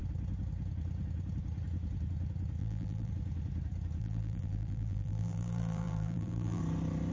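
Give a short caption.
Polaris RZR side-by-side engine running at low revs as the machine crawls up a rocky trail.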